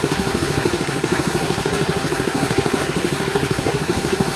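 A small engine idling steadily, with an even pulse of about a dozen beats a second.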